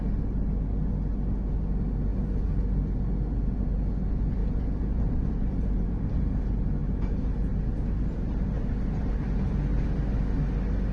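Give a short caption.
Steady low rumble of a moving train heard from inside the coach: wheels rolling on the rails and the carriage running.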